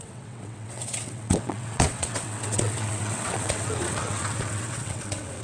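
A few sharp knocks of a football being kicked and bouncing on concrete, the loudest about two seconds in, over a low steady hum.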